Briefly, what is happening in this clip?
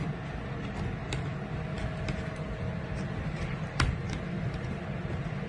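Steady low rumbling noise with a few faint clicks.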